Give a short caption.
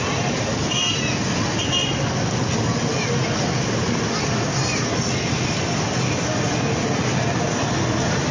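Busy street traffic of motorcycles and cars running, with horns tooting now and then over a dense, steady din of road noise and people's voices.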